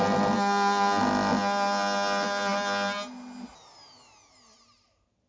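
Compact electric trim router running at full speed while cleaning up the edges of a plywood box. It is switched off about three seconds in, and its whine falls away as it spins down and fades out.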